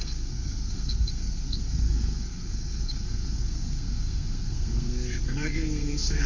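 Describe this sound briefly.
A 1997 Honda Del Sol's engine idling steadily, heard from inside the cabin with the air-conditioning blower running: a continuous low rumble under a steady rush of air.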